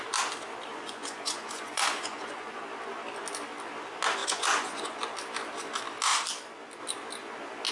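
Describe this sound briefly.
Small hand screwdriver and screws clicking and tapping against a laptop's plastic bottom case as the screws are fastened.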